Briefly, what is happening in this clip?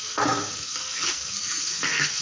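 Noodles sizzling on a large, hot, oiled pan as bare hands lift, toss and drop them.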